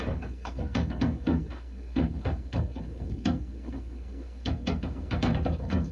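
Fingertips pressing sticky pizza dough into a metal sheet pan on a stainless steel table: irregular soft taps and thumps as the dough and the pan are worked.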